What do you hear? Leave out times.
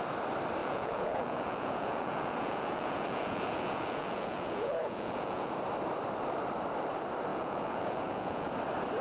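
Steady, loud rush of beach wind and surf noise with no break.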